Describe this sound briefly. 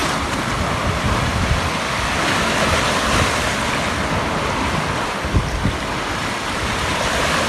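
Sea surf washing over a flat rock shelf at the water's edge.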